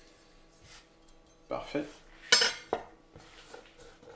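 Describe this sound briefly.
Kitchenware being handled on a wooden cutting board: a glass baking dish and a metal spoon and knife clinking.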